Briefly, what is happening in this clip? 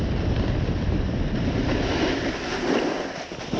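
Wind buffeting the microphone of a body-mounted action camera, over the hiss and scrape of a snowboard sliding across fresh snow, rising and falling in loudness.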